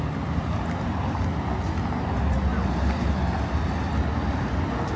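Outdoor city street ambience: a steady low rumble of traffic and wind noise.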